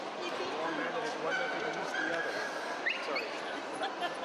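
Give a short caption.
Small Bolognese dog vocalizing among the talk of people.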